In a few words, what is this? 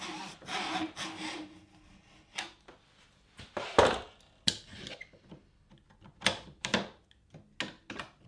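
fret saw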